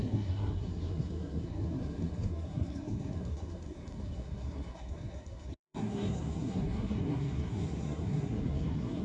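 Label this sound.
train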